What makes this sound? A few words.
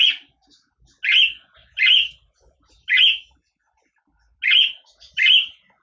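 budgerigar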